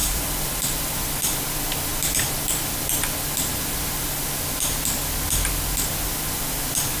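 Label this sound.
computer mouse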